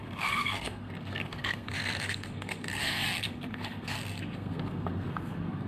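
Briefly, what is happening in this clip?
3D house puzzle pieces being handled and pressed into slots in the base board: irregular scraping and rubbing with short sharp clicks, over a low steady hum.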